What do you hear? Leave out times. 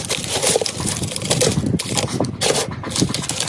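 Hands working on old laptop parts: irregular scraping, crinkling and light clicks.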